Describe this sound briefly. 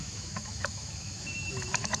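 Steady high insect chorus, crickets or cicadas.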